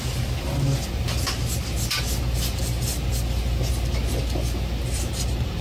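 Small paintbrush scratching and dabbing over a leaf and paper as mica powder is brushed on, heard as faint scattered strokes and ticks over a steady low room hum, with one sharper click near the end.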